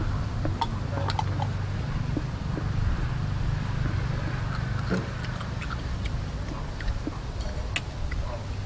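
Steamed snail shells clicking as they are handled and picked at with a small stick, a few sharp clicks spread out, the loudest near the end. A steady low hum runs underneath.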